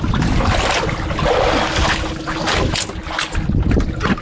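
Wind buffeting the microphone on a small outrigger fishing boat, with scattered knocks and water sounds as freshly caught squid are handled into a plastic basket. A faint steady hum runs underneath.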